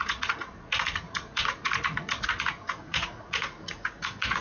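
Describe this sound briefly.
Typing on a computer keyboard.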